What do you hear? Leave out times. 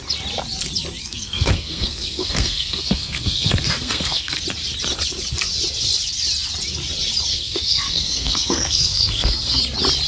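Close-miked eating sounds: open-mouthed chewing, lip-smacking and sharp wet mouth clicks as liver curry and rice are eaten by hand. Underneath runs a steady high-pitched outdoor background.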